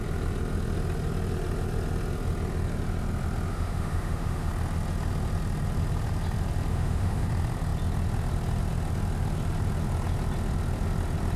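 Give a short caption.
Airford 12 V portable tire air compressor running steadily while inflating a car tire through a hose on the valve, with a fast, even pulse.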